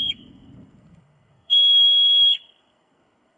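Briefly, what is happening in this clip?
Yellow-bellied marmot giving its alarm call.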